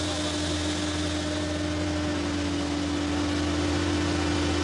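Farm feed-mixing machinery running steadily: a continuous mechanical hum with one constant tone over a haze of noise.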